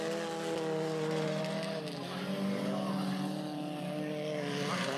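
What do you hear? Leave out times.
Junior sedan race car engines running on a dirt speedway oval, their pitch rising and falling without a break as the cars accelerate down the straights and ease off into the turns.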